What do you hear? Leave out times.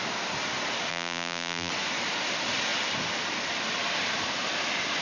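Steady, even hiss of wet-weather city ambience, with a few soft low thumps.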